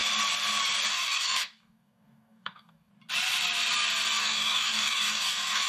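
Cordless drill-driver with a 1/4-inch socket driving hex head screws down through rail chairs into plastic sleepers, in two steady runs: the first stops nearly two seconds in, and after a short pause a second run lasts about three seconds.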